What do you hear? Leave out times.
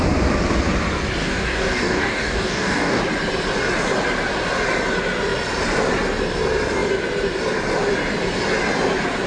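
A passenger train hauled by an electric locomotive rushing past at speed: a loud rush of wheels and air.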